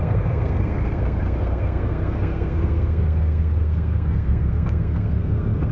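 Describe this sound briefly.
Diesel locomotive running close past at low speed.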